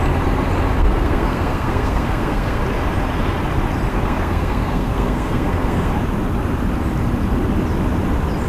Narrowboat on the River Lea
Narrowboat passing by on the River Lea
Hoddesdon, Essex, UK